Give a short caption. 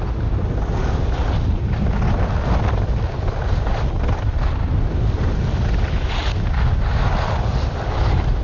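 Wind rushing over a GoPro Hero8's microphone as the skier moves downhill, a steady low rumble.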